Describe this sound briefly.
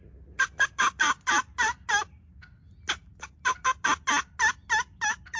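Wild turkey calling.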